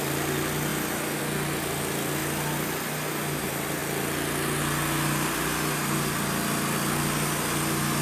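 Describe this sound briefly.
Wood-Mizer portable band sawmill running steadily, its band blade cutting a full-width board through a log. The blade is past the bark and meets more resistance in this full-width cut.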